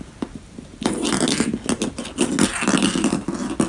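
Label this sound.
plastic ball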